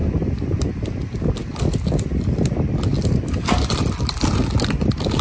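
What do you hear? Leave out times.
Thin clear plastic bags of small plastic minifigure parts being squeezed and handled, crinkling and rustling continuously, with the loose pieces inside clicking against each other.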